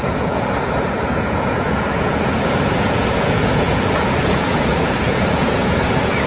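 Atlantic Ocean surf: waves breaking offshore and a wash of foamy water rushing up the beach, the wash hissing in close around the microphone in the second half.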